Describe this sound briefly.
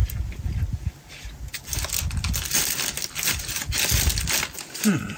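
Rummaging through craft-supply containers.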